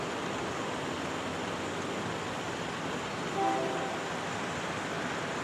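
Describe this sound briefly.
Safetran mechanical crossing bells clanging rapidly and continuously at an active grade crossing.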